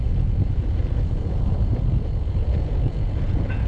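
Wind rushing over an action camera's microphone while cycling: a steady low rumble.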